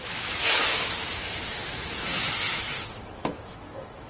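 Rice grains poured from a tray into a plywood feed hopper: a steady, grainy hiss lasting about three seconds, then a single sharp click.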